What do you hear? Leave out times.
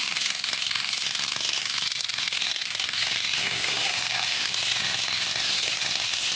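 Small single-cylinder engine of a homemade ride-on rotary mower running steadily under way, with a hiss from the spinning blade deck.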